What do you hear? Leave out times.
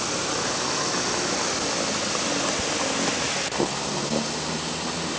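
Steady hiss.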